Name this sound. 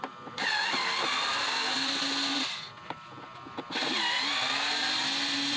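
electric screwdriver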